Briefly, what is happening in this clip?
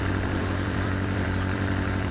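McLaren 600LT's twin-turbo V8 idling steadily.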